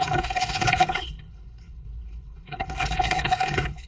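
A great tit scratching and pecking inside a wooden nest box while it works at the first nesting material. It comes as two bursts of rapid scratching and tapping, each about a second long.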